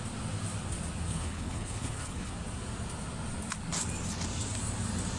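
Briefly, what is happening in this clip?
Mercedes-Benz Citaro city bus heard from inside the cabin while driving.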